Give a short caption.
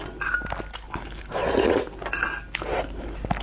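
Close-miked eating sounds: spoonfuls of soft tofu in chili sauce taken into the mouth and chewed.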